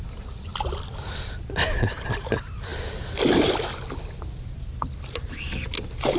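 A hooked northern pike thrashing and splashing at the water's surface beside the boat, with the loudest splash about three and a half seconds in. Two sharp clicks come near the end.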